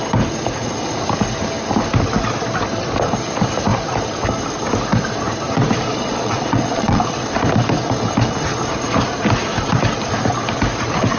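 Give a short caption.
Flour dough being kneaded by hand in a plastic bowl on a counter.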